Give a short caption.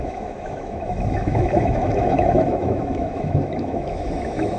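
Scuba regulator breathing heard underwater: a hissing inhale.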